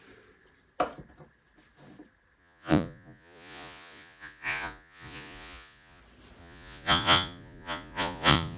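Sharp metal knocks and clicks as coffee is tamped into a portafilter and the tools are set down. Near the end comes a cluster of louder clunks as the portafilter is fitted and twisted into the espresso machine's group head.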